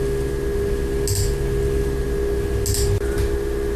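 Two faint clicks at a computer, about a second and a half apart, over a steady low hum.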